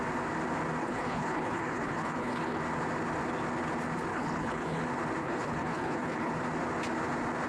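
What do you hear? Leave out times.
Steady in-cabin drone of an Airbus A320-232 in flight, heard beside the wing: the IAE V2500 turbofan's hum and rushing airflow, with a thin steady high whine over a low hum.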